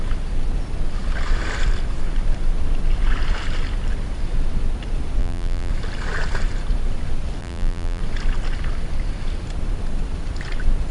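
Kayak being paddled through dense reeds: a brief swish of paddle and reed stems against the hull about every two seconds, over a steady low rumble.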